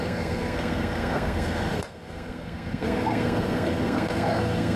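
Sharp pop of a pitched softball landing in the catcher's leather mitt about two seconds in. Another sharp click, the loudest, comes about three seconds later over a steady outdoor background hum.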